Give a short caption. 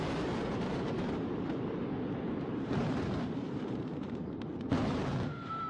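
Daytime fireworks fired in quick succession from a barge.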